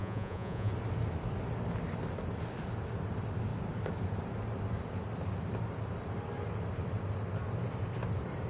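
Steady low rumble of background traffic noise, with a few faint taps and scrapes from a cardboard box and its sleeve being handled.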